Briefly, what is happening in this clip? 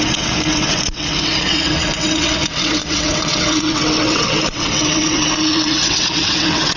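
Stick (shielded metal arc) welding on a steel vessel: the arc crackles and hisses continuously, with occasional sharp pops and a steady low hum underneath.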